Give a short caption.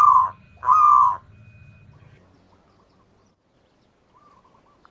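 Zebra dove cooing, used as a lure call to draw wild zebra doves to the trap.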